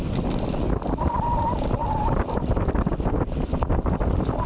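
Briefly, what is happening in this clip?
Wind buffeting the microphone of a camera on a mountain-bike ride, a steady rumble.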